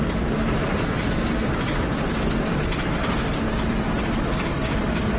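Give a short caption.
Helicopter in flight.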